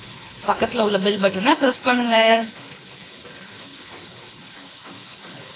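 Grated carrot and prawns sizzling in a hot pan while being stirred with a spatula, a steady high hiss throughout.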